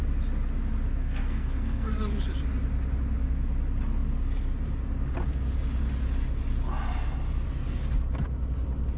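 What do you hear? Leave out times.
Car engine idling steadily, heard from inside the cabin.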